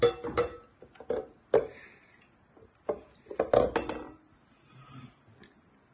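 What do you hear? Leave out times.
Water slime squelching and popping in short, irregular squishes as hands pull and stretch it.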